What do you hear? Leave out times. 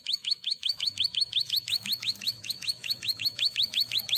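Ciblek sawah (a prinia) singing its 'ngebren' drill.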